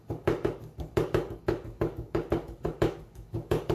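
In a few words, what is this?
metal spatula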